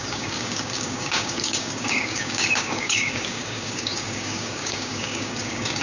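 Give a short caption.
Bread slices dipped in beaten egg frying in hot oil in a pan: a steady sizzle with scattered crackles and pops.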